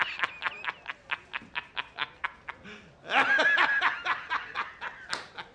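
A man laughing hard in quick, high-pitched ha-ha-ha bursts, about five a second, breaking into a longer squealing laugh a little past three seconds in, then more short bursts.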